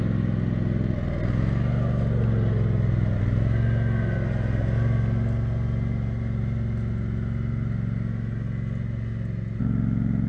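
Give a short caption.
Engine of a homemade 6x4 off-road lawn tractor running under load as it drives through mud and up a bank.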